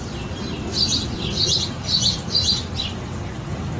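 Small songbird singing a run of quick, high chirps, about seven in two seconds, starting about a second in.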